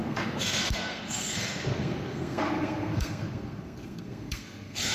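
Akfa window sash and its opening hardware being worked: sharp clicks of the fittings and rushes of sliding, hissing friction as the sash swings open on its stay arms, the loudest rush near the end.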